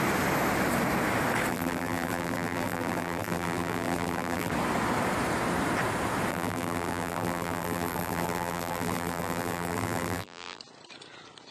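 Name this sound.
traffic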